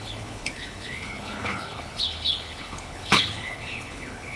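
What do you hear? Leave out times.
Village garden ambience.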